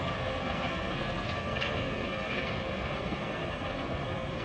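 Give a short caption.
Heavy farm machinery running steadily at harvest.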